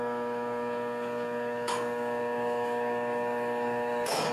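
Solenoid valves on a Bridgeport Series 1 CNC mill clicking as they actuate the air motor of the variable-speed belt drive. There is one click about two seconds in and a louder one near the end, over a steady hum.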